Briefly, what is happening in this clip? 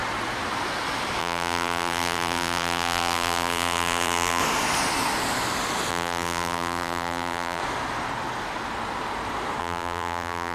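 Steady road traffic noise, with vehicles passing.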